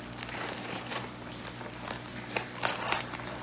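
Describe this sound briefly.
Plastic wrap crinkling and crackling as it is slit with a small knife and pulled off a flat parcel.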